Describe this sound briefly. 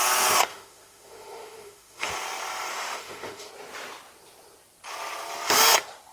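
Handheld rotary tool with a pointed diamond burr grinding into quartzite in three short runs.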